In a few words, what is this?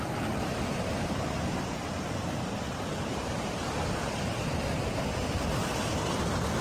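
ocean waves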